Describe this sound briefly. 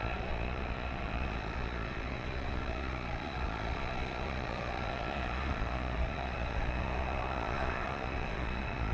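Lockheed Martin F-35A Lightning II's Pratt & Whitney F135 turbofan running steadily at taxi power: a loud, even jet noise with a high whine held on a few steady tones.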